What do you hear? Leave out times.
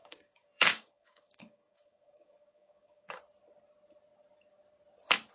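Scattered clicks, taps and knocks of small parts and tools being handled on a workbench.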